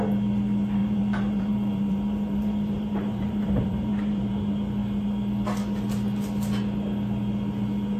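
A steady low hum, with faint light taps and rustles as baked cheese taco shells are lifted off a parchment-lined tray and laid over a plastic bowl; a brief cluster of crisp ticks about five and a half seconds in.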